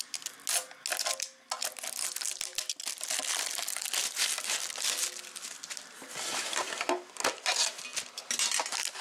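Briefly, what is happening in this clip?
Plastic shrink wrap crinkling and tearing as it is cut and pulled off a metal trading-card tin, full of small crackles and snaps.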